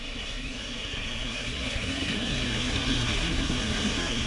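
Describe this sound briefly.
Motorcycle engine running at a steady cruise, with heavy wind and road noise from riding at speed.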